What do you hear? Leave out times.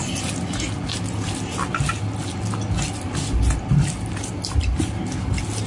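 Close-up eating sounds of rice and curry eaten by hand: scattered wet mouth clicks and smacks of chewing and of fingers working the rice, over a steady low hum.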